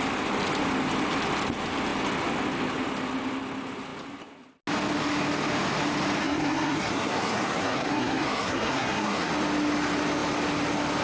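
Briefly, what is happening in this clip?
A Renault 103-54 tractor running steadily as it drives a Keenan Easi-feeder 115 diet wagon, whose paddles are mixing silage, with a steady hum over the machinery noise.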